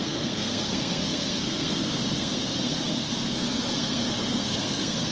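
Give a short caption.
Airbus A350-900's Rolls-Royce Trent XWB turbofan engines running at taxi power as the airliner rolls past. The jet noise is a steady hiss and hum that neither rises nor falls.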